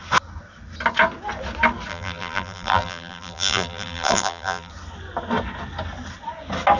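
Scattered sharp metallic clicks and clinks as a small metal fitting with a washer is handled and pushed into a hole in a tractor's hydraulic housing, with a couple of louder clinks near the end.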